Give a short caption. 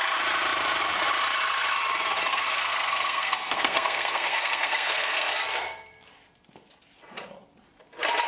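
A power tool cutting into steel exhaust tubing.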